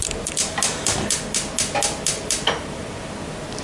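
Gas stove burner's spark igniter ticking about a dozen times at a steady four to five clicks a second as the burner is lit, then stopping near the middle, when the flame catches.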